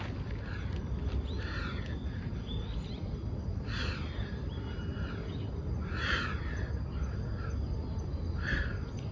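Outdoor ambience: a bird calling three times, a couple of seconds apart, over a steady low background rumble, with a few fainter bird calls before them.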